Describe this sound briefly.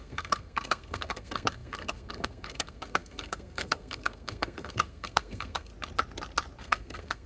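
Horse-drawn cart on the move: hooves clip-clopping and the wagon rattling in a steady, rapid clatter of sharp knocks over a low rumble.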